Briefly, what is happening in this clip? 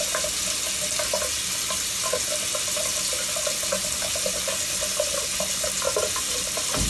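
Tap water running steadily into a sink, with small scattered crackles of a straight razor cutting through lathered stubble.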